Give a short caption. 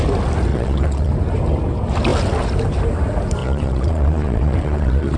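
Wind buffeting the microphone over water washing against the hull of a sailing yacht under way, with a few faint splashes.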